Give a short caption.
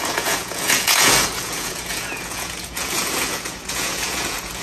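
Gift wrapping paper being torn open and crinkled by hand around a plastic-wrapped pack of diapers.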